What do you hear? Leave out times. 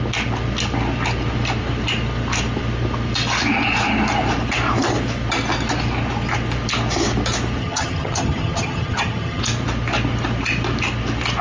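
A metal spoon clinks and scrapes against a ceramic plate of rice in many short, irregular clicks, with close-up chewing and mouth sounds from eating. A steady low hum runs underneath.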